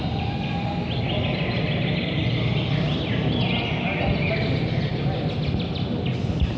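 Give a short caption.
Many caged competition songbirds singing at once, a dense overlap of quick chirps and trills over the low hum of a large hall.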